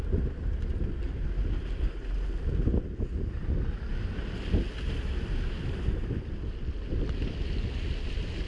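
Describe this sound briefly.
Wind buffeting the microphone aboard a small fishing boat at sea, with waves washing against the hull and a few scattered knocks on board.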